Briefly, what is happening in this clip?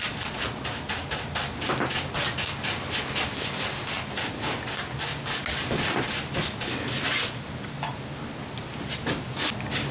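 A paintbrush stroking paint onto the wooden arm rail of a Windsor chair, bristles rubbing quickly back and forth over the wood.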